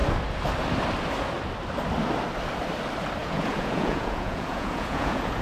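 Sea waves washing onto the shore in a steady wash that swells and ebbs, with wind rumbling on the microphone.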